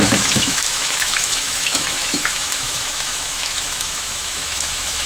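Freshly added raw potato wedges frying in hot oil in a nonstick pan: a steady sizzling hiss dotted with small pops and crackles. A brief knock comes just after the start.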